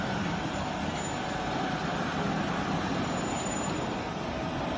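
Hydraulic power unit of a compact vertical marine baler running steadily through a pressing cycle, as the ram presses down before returning up on its own.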